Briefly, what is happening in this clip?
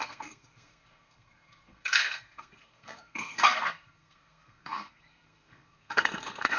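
Pots, dishes and utensils clattering and clinking as they are handled and set down, in irregular knocks and scrapes.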